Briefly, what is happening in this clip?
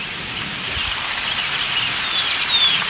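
Outdoor nature ambience fading in: scattered short bird chirps over a steady background of natural noise.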